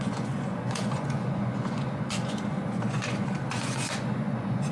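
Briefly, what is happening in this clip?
Plastic clicks and light scraping as the battery cover of a Carrier split-type aircon remote is slid off by hand. There are a handful of sharp clicks.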